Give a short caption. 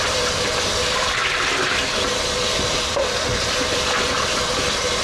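Kitchen sink tap running steadily while broccoli is washed under it, with faint clicks of handling.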